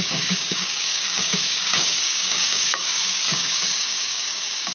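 Chicken curry with freshly added yogurt sizzling steadily in a metal pot as a wooden spoon stirs it, with a few light knocks and scrapes of the spoon against the pot.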